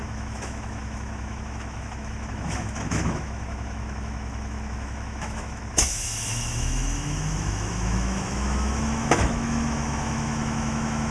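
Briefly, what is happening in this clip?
Rear-loader garbage truck's diesel engine idling, with scattered knocks as trash is dropped into the hopper.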